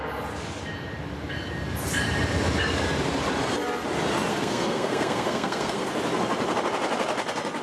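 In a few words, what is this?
train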